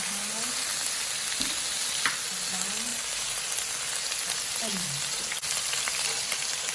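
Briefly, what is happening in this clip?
Hot oil sizzling steadily in a wok, frying pieces of meat and ginger, with chopped garlic and chilli frying in the oil at the centre.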